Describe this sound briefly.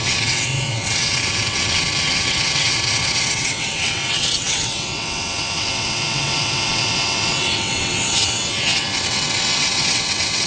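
Electric hair clipper buzzing steadily as it cuts the hairline around the ear and sideburn.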